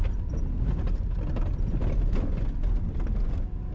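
Vehicle driving over a rough dirt track, heard from inside the cabin: a steady low engine and road rumble with frequent knocks and rattles from the body.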